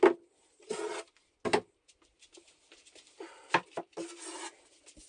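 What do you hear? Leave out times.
Wooden drawer panels and a hardboard drawer bottom being handled and fitted together: scattered sharp knocks and clacks, with a couple of longer stretches of scraping as a panel slides into place.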